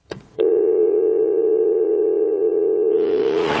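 A click on the phone line, then a steady telephone tone as the call goes dead after the caller hangs up. Near the end a rush of noise rises over it.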